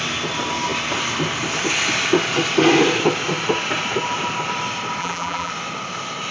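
A two-foot-gauge train rolling slowly past: freight cars clicking and knocking over the rail joints, strongest two to four seconds in, with steam hissing from the steam locomotive Bridgton & Saco River #7.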